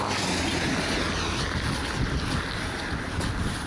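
A car passing close on a wet road, its tyres hissing through the water on the pavement, loudest in the first second or so and then fading.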